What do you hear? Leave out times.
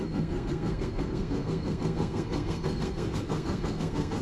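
Rio Grande Southern No. 20, an 1899 4-6-0 steam locomotive, sounds its chime steam whistle in four blasts, long, long, short, long: the grade-crossing signal.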